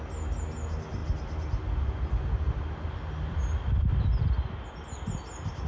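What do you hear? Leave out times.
Outdoor ambience.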